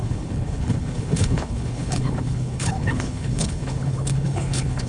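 A 4x4's engine running steadily as it drives slowly over a snow-covered track, heard from inside the cabin, with scattered knocks and clicks throughout.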